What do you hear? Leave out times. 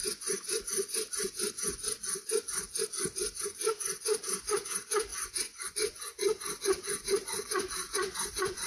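Bow drill running hard.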